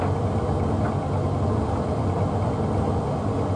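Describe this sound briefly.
Hoover Visiontech Infinity VTV581NC tumble dryer running a drying programme: a steady hum of motor and fan as the drum turns a bathmat load, with a few light clicks here and there.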